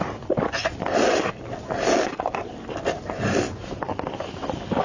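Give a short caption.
Close-miked slurping and chewing of instant noodles: irregular wet slurps, smacks and mouth clicks, one after another.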